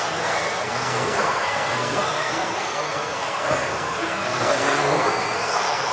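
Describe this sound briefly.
Several electric RC off-road buggies racing on an indoor track: the whines of their motors rise and fall over and over as the cars accelerate and brake, layered over a steady background noise.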